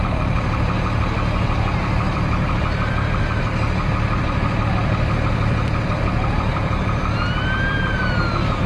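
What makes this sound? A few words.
siren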